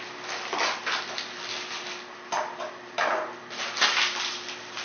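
Brown paper and tape wrapping of a fishing rod package crinkling and tearing as it is pulled open by hand, in several short bursts.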